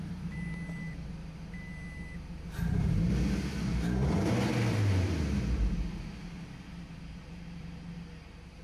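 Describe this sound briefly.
Scion tC's four-cylinder engine running just after a start, heard from the driver's seat.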